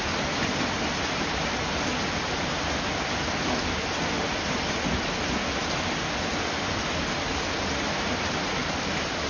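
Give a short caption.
Steady rain falling, an even hiss of many drops with no single sound standing out.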